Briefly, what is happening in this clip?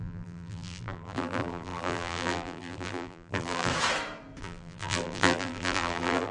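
Sheet-metal panels for an HVAC duct plenum clanking and rattling on a manual sheet-metal bending brake as they are slid in, clamped and bent, in several separate bursts of metal clatter.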